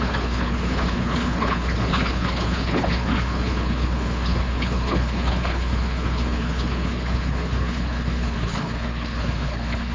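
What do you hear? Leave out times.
Case 445 skid steer loader's diesel engine running as the machine drives over gravel.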